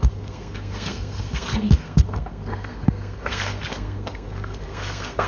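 Hands rubbing and squeezing crumbly flour-and-soft-butter shortbread dough in a wooden bowl: soft rustling and squishing, with a few sharp clicks. A steady low hum runs underneath.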